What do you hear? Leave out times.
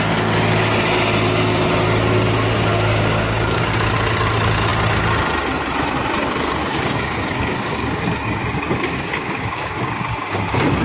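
Diesel farm tractor engines running under load as they pull trolleys heaped with soil.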